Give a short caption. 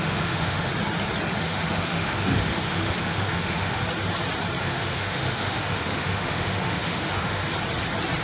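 Steady water pouring and bubbling in a live seafood tank: the inlet pipe splashing onto the surface and the air stone's stream of bubbles.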